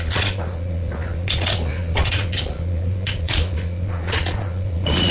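Light, irregular clicks and taps of small plastic and metal parts being handled and fitted by hand to an RC car chassis's 3D-printed suspension. In the last second there are a few faint rising-and-falling chirps.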